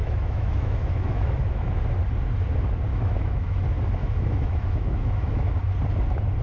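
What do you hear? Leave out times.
Steady low wind rush buffeting the microphone of a camera on a road bicycle moving at race speed.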